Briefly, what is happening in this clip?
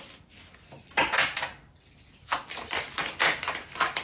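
Tarot deck being shuffled by hand: short runs of rapid flicking card clicks with brief pauses between them.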